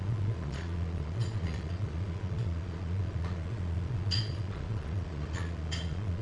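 Steady low machinery hum, with light metallic clinks of tools and metal parts being handled every second or so.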